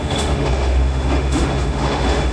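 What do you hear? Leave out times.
Cabin noise inside a double-decker bus under way: a steady low engine drone and road rumble, with loose fittings rattling. A light high tick.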